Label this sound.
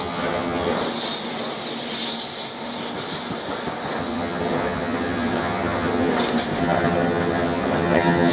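freight train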